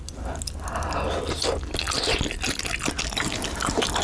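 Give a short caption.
Close-miked wet chewing and mouth sounds of a person eating ham and sausage from budae-jjigae (Korean army stew), with many small wet clicks and crackles.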